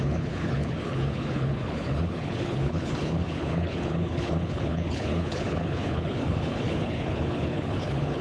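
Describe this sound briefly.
Diesel pickup truck's engine running steadily under load while pulling the sled in a diesel truck-pulling class.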